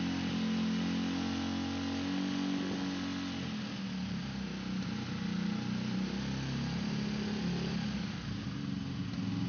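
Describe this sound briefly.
Motorcycle engine with a Disarsz aftermarket exhaust held at raised revs, about 5,000 rpm, for a noise test.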